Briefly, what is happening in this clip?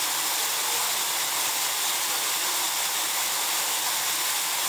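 Water pouring steadily into a polar bear pool and churning the surface: a constant, even rushing hiss.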